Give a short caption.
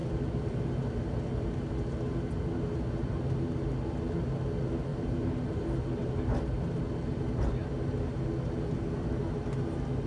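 ATR 72-600's Pratt & Whitney PW127M turboprop engines and propellers at taxi power, heard inside the cabin as a steady drone with several steady tones.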